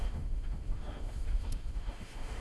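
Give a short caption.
Steady wind rumble on the microphone, with small waves lapping against a kayak hull and a few faint ticks.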